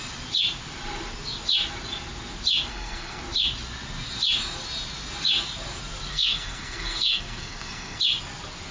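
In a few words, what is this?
bird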